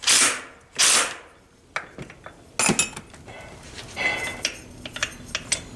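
A cordless DeWalt impact driver fires two short bursts, kicking down the clutch nut on a Tomos A35 moped engine. Then comes a sharp knock and light metallic clinks of tool and parts being handled.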